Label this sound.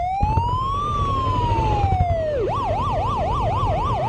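siren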